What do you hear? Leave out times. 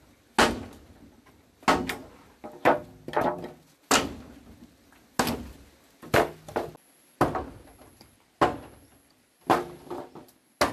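Repeated blows of a hand tool striking.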